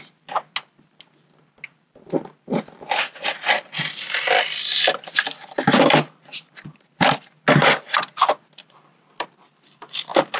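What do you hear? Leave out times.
Utility knife cutting thin single-use plastic: short crackling, scraping strokes in irregular clusters, with pauses between.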